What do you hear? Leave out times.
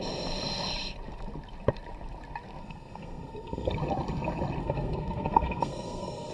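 Scuba diver breathing through a regulator underwater.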